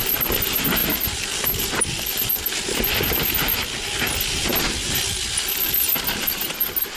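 Mountain bike riding over a rooty trail: tyres on dirt with irregular knocks and rattling as the bike hits roots.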